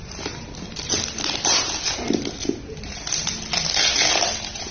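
Paper wrapping and packing tape crinkling and rustling as hands peel them off a plant pot, in uneven bursts starting about a second in, with a couple of soft knocks in the middle.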